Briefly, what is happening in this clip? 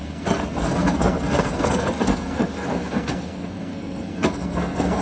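Crawler excavator's diesel engine running steadily under load while its bucket digs and scrapes into broken rock, with repeated irregular knocks and clatter of stone against steel.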